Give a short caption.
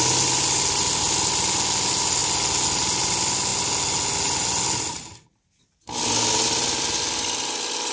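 Work Sharp Ken Onion Edition belt knife sharpener running with its fine belt as a steel blade is drawn across it.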